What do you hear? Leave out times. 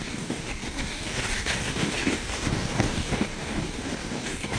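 Mountain bike riding down a snow-covered trail: a steady rumble and rattle from the bike and its tyres on the snow, with scattered sharp knocks.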